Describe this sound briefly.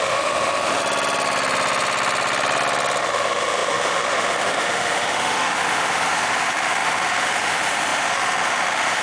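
Engine of a mini dumper with a backhoe attachment running steadily while the backhoe arm digs and lifts soil.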